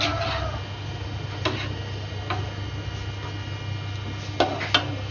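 Metal spatula knocking and scraping against an aluminium wok of broth, a handful of sharp clinks with the two loudest close together near the end, over a steady low hum.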